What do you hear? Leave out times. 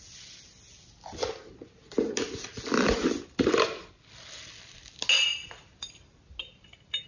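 Small plastic jars and tubs being handled, squeezed and opened, with clicks, taps and crinkling of the plastic, and foam beads rattling out onto slime in a glass dish. The sounds come in irregular short bursts.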